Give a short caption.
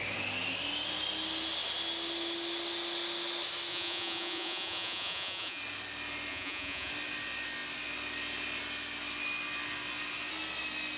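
Makita MLT100 benchtop table saw switched on.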